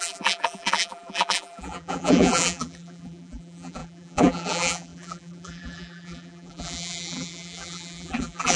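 A large kitchen knife slicing a peeled potato into chips on a plastic chopping board, giving a run of short knocks and scrapes with three louder knocks of the blade on the board.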